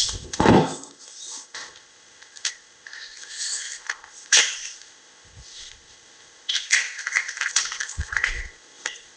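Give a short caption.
Small plastic slime and clay containers handled and opened by hand: irregular clicks, snaps and crinkly rustles with short pauses between them.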